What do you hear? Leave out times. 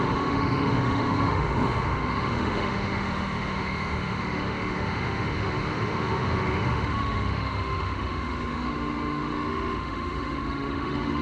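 Ducati 748's 90-degree L-twin engine running under way, its pitch climbing and dropping several times as the rider accelerates, shifts gear and eases off.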